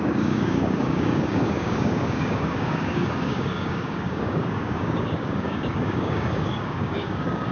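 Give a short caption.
Steady, loud roar of a jet airliner's engines climbing out low overhead after take-off, mixed with the noise of road traffic.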